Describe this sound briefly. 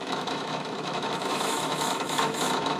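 Drill press starting up and running a brass wire wheel, with the metal crank of an old brace-and-bit drill held against it: a steady motor whir under a gritty, shifting hiss of wire scrubbing a tough, gummy coating off the metal.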